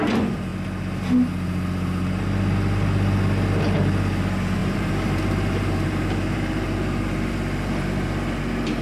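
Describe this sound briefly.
Komatsu PC50UU mini excavator's diesel engine running steadily as the machine works off a truck bed on its steel tracks and blade.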